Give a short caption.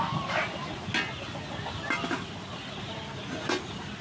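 Three sharp metallic knocks from a lid and spatula on a metal wok as pig ears simmering in water are uncovered and stirred, with chickens clucking in the background.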